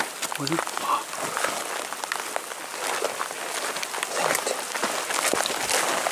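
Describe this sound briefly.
Footsteps swishing and crackling through tall dry grass.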